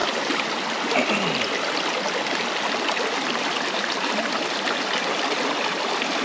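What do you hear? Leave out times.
Shallow mountain stream running steadily over stones.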